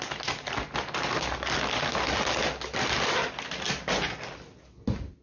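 Holographic plastic mailer bag being torn open and crinkled by hand: a dense, rapid crackle of tearing, rustling plastic that dies down about four seconds in, followed by one short knock.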